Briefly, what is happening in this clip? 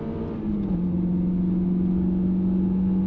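A Honda S2000's four-cylinder engine, still being broken in, running under load while driving.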